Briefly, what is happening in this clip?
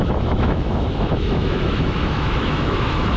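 Steady rumble of a moving vehicle on the road, with wind buffeting the microphone.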